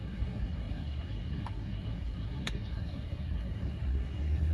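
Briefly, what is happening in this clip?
Outdoor background: a steady low rumble with a few sharp single clicks and faint bird chirps.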